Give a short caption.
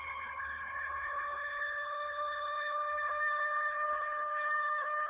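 Rooster crowing one extremely long crow.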